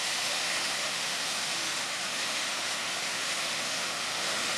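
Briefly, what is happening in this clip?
Ride-on power trowel running steadily as it works a fresh concrete slab: an even engine drone under a steady hiss.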